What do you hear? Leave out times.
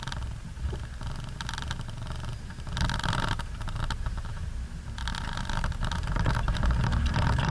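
Off-road 4x4's engine running at low revs in the cabin.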